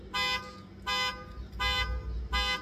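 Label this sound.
car alarm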